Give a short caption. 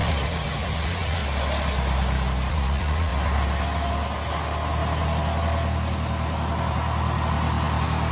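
Old city bus engine running with a steady low drone as the bus drives on.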